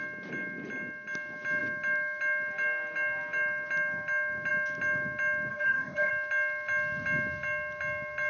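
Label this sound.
crossing bell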